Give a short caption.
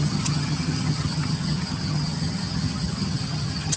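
A steady, faintly pulsing high insect buzz over a constant low rumble.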